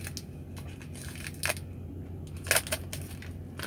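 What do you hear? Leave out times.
Paper instruction booklets and plastic packaging being handled: rustling and crinkling with scattered small clicks.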